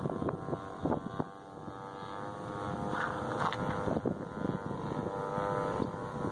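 NGH 35cc single-cylinder two-stroke gas engine of a giant-scale Piper Cub RC model droning steadily in flight at a fairly constant pitch. It fades about one and a half seconds in, then grows louder again as the plane comes back round. Wind buffets the microphone with scattered gusts and thumps.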